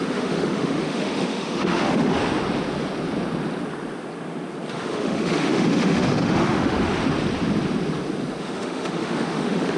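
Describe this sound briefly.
Sea surf breaking on the beach, wave after wave.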